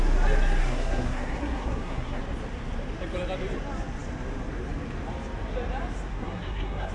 Rue Beaumont, Uewerstad, Luxemburg - street corner, outside pub ambience
Rue Beaumont, Brasserie Vis à Vis, sitting outside a the street corner, weekend ambience
(Olympus LS5, Primo EM172)